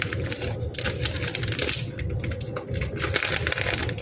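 A small white packet crinkling and crackling as fingers work at its top edge, a dense, irregular run of small crackles.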